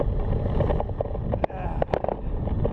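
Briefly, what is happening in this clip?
Wind buffeting the microphone of an electric scooter under way uphill at about 20 mph, over its riding noise, with a few sharp clicks and knocks.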